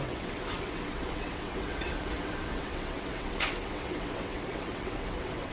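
Eating at a table: a few short clicks and clinks of cutlery against plastic plates, with chewing and mouth sounds, over a steady low room hum. The sharpest click comes about three and a half seconds in.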